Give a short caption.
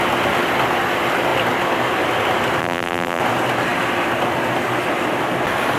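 HO scale model train running on sectional track: a steady, soft rolling of metal wheels over the rails.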